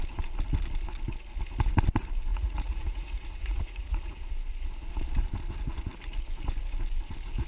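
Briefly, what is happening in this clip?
Mountain bike riding along a dirt road, heard through a handlebar-mounted camera: a steady low rumble from the tyres and frame on the rough surface, with frequent knocks and rattles as the bike jolts over bumps.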